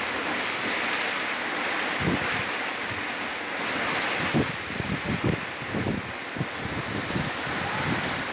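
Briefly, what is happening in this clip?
Heavy rain pouring steadily in a thunderstorm, a dense, loud hiss.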